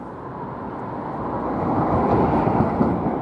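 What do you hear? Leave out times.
A vehicle passes close by.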